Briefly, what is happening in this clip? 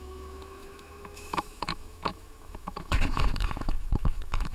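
A low steady rumble.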